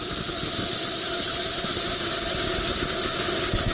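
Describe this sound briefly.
A rocket motor heard from a camera riding on the rocket.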